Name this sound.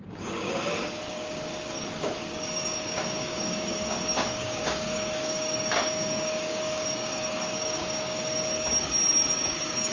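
electric motor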